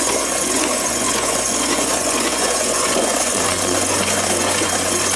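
Electric hand mixer running steadily, its beaters churning chocolate cake batter in a stainless steel bowl.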